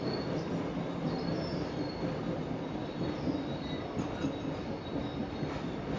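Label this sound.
train carriages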